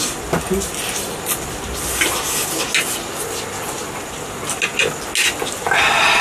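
Two people eating very spicy instant noodles: slurps and sniffs, forks clicking sharply against plates a little over four and a half seconds in, and a drawn-out breathy sound near the end as the chili heat hits.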